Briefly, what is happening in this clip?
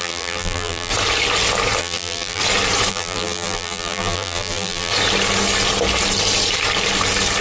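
Sliced onions sizzling in hot oil in a stainless steel pressure cooker, stirred with a plastic slotted spoon that knocks against the pot a couple of times.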